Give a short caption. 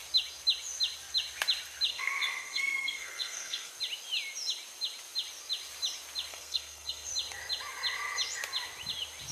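Countryside ambience.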